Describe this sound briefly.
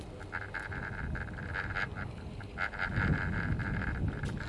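Detachable chairlift running while being ridden: a low rumble from the haul rope and line.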